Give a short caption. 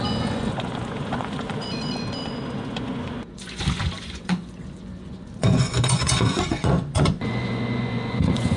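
Kitchen prep.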